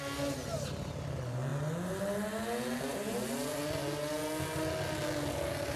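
Drag car's engine revving hard during a burnout while its rear tyres spin and smoke. The pitch climbs steeply over about a second, then rises and falls as the throttle is worked.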